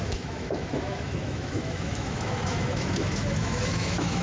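Steady engine rumble of street traffic, with a few sharp knocks in the first second or so as a cleaver chops a triggerfish on a wooden block.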